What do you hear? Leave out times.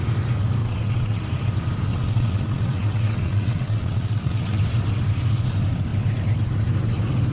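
Kamov Ka-226 helicopter running on the ground, its twin turbine engines and coaxial rotors making a steady loud drone with a thin, constant high turbine whine on top.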